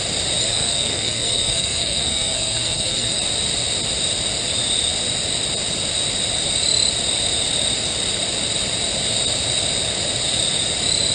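Steady high-pitched insect chorus, an even trill that barely changes, over a low rumble of light wind.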